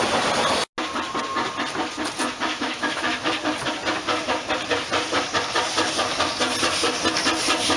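Narrow-gauge steam locomotive moving slowly past. Its exhaust beats about three times a second over a steady hiss of steam escaping at the cylinders. The sound begins after a brief gap about half a second in.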